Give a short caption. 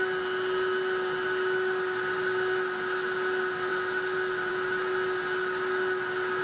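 Handheld heat gun running steadily: a constant fan whir with a steady whine over it.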